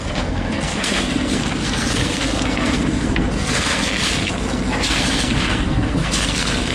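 Wind buffeting the microphone over the rush of sea water along a small sailboat's hull under way, with a steady low rumble and gusts swelling now and then.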